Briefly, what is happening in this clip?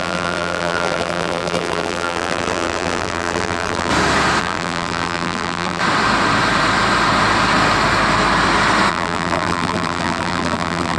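John Deere 7530's six-cylinder diesel engine running steadily under heavy load as the tractor drags a weight-transfer sled along a dirt pulling track.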